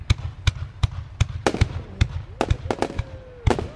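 Aerial fireworks shells bursting in quick succession: a rapid, irregular string of sharp bangs, about three or four a second.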